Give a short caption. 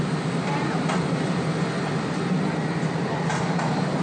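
Steady low hum of airport ramp noise from aircraft and ground equipment, with a few faint clicks.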